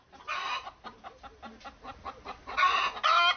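Chickens clucking, then a rooster crows, loudest about three seconds in.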